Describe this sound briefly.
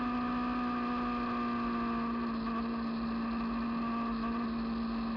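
Honda CBR600 F2 inline-four engine running hard at steady high revs while cruising at speed. Its loud, even drone drifts slowly up and down in pitch.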